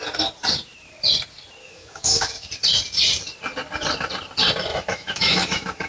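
Small birds chirping in short repeated calls, mixed with light clicks and taps as hands work on a small gasoline engine that is not running.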